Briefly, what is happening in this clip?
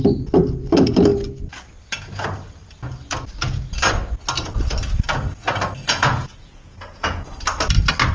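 Steel cutting knives of a Pöttinger self-loading wagon clanking and clicking as they are worked out of their spring-loaded holders in the knife bank, with irregular knocks of metal on metal.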